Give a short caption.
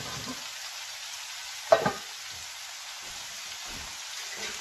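Shredded cabbage and carrots sizzling in a large frying pan, a steady hiss, while a spatula stirs them, knocking against the pan a few times.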